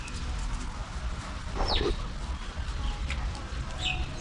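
A single short animal call sweeping down in pitch about two seconds in, with a brief high chirp near the end, over a steady low rumble.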